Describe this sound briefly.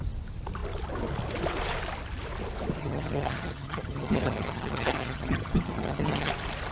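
Canoe paddle strokes swishing and splashing in the water, one after another.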